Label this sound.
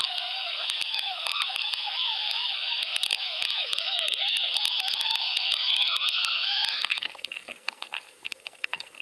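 underwater noise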